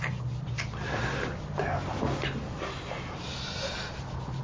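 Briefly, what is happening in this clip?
A man snoring in his sleep.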